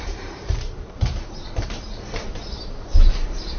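Footsteps and low handling thumps as a wooden interior door is pushed open. There is a heavier thump about three seconds in and a sharp click near the end.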